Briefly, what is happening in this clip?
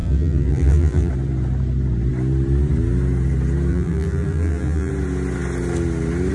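Side-by-side UTV engine working up a steep rock slope, revving up and down as the throttle is worked.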